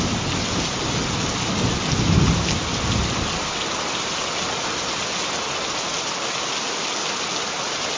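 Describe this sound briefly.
Heavy rain falling steadily.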